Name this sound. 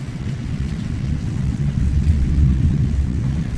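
thunder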